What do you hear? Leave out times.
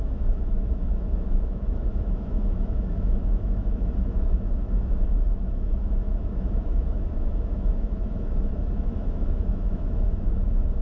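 Car being driven: steady low rumble of engine and tyre noise.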